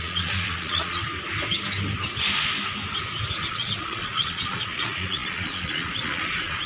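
Outdoor ambience of many small, rapid chirps from birds and insects, over a low rumble of handling noise as the phone moves against the fence.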